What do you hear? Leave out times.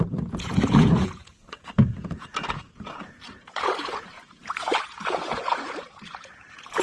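Irregular splashing and sloshing water beside a fishing kayak as a hooked smallmouth bass fights near the surface, mixed with knocks and rustles from the angler's handling.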